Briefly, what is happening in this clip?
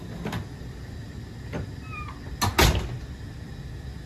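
A few scattered knocks and clicks.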